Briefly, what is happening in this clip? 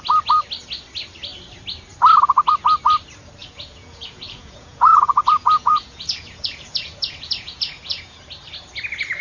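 Zebra doves (perkutut), male and female answering each other with staccato coos.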